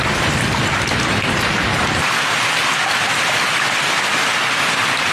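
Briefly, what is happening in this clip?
Steady rain falling on tiled roofs, a dense patter of many small drops.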